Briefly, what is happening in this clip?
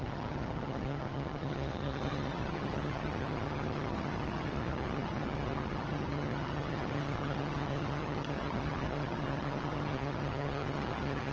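Downtown street traffic.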